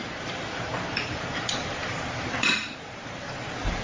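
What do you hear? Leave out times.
Metal spoons and forks clinking and scraping against sizzle plates and bowls as food is served and eaten: a few scattered clinks.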